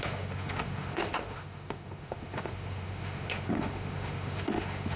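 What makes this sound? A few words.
motor scooter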